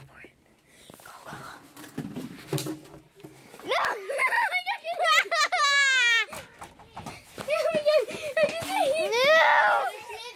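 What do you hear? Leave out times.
Children's voices making non-word cries.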